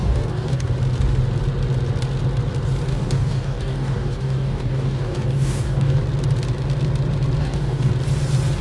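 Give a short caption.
Steady low rumble of a car driving, heard from inside the cabin.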